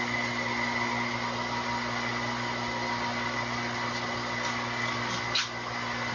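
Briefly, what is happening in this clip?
Small electric water pump motor running steadily.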